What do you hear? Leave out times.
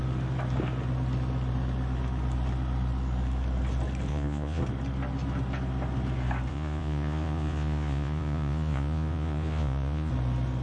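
Kubota KX057-4 mini excavator's diesel engine running steadily under load while its bucket pushes and levels soil.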